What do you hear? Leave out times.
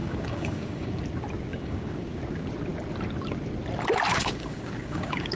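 Shallow water lapping gently around a hand releasing a flathead.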